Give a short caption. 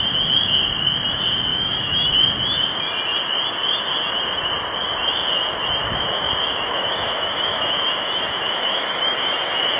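A dense chorus of frogs calling steadily, a continuous high-pitched tone with a lower mix of calls beneath it.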